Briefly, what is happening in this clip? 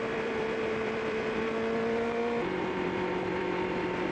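Motorcycle engine running steadily at cruising speed under heavy wind rush.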